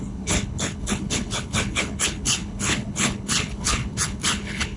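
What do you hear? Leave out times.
Comb scratching across a flaky scalp and short coiled hair, scraping loose dandruff.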